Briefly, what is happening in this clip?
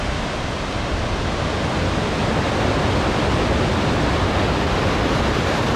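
Bâlea waterfall rushing: a loud, steady wash of falling water.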